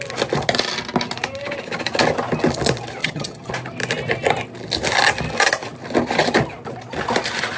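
Rustling and clattering of a delivery package being handled and unwrapped, with scattered knocks and clicks.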